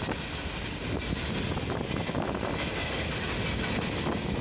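Freight train's open-top hopper cars rolling past: a steady rumble of steel wheels on rail, with irregular clicks and clacks as the wheels cross rail joints.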